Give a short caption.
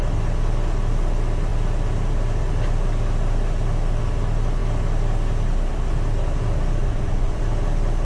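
Heavy Mercedes-Benz Actros SLT truck's diesel engine running steadily and deep while stationary, heard from inside the cab, with its hydraulic pump switched on to lift the trailer.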